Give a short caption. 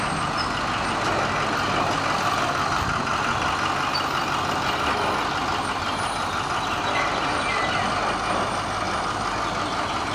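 Diesel engine of a semi tractor hauling a shipping container, running steadily as the rig creeps past at low speed.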